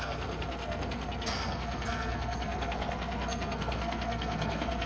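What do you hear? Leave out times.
Ashok Leyland 14-wheeler truck's diesel engine idling steadily with an even clatter.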